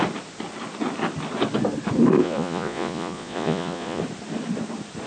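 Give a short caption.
Dog tearing and rustling wrapping paper off a present with its teeth and paws.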